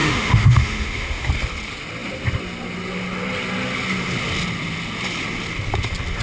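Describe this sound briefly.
Jet ski engine running and revving as it circles close by, its pitch shifting. Water sloshes and splashes against a kayak hull and the camera.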